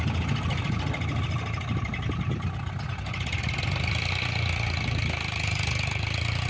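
Swaraj 735 FE tractor's diesel engine running steadily as it pulls a trailer through a shallow stream.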